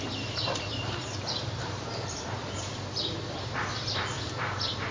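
Small birds chirping in short high calls, with a held high note early on, over a steady low hum. A few soft chewing sounds come from someone eating a stir-fry.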